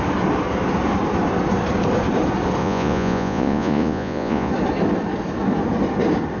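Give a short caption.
Electric commuter train running, heard from inside the car.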